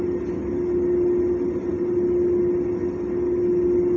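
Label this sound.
machine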